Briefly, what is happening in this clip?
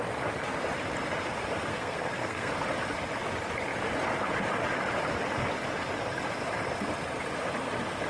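Swollen river rushing over rocks in rapids: a faint, steady sound of running water with a few brief louder swells.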